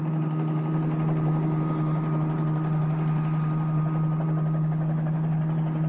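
Light helicopter's engine and rotor running steadily, a dense fast-pulsing drone with a faint high whine above it.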